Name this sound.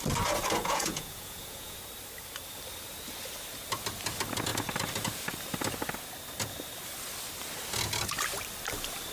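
boat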